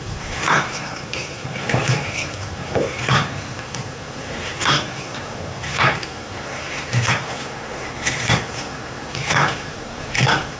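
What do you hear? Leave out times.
Carving knife whittling a wooden stick.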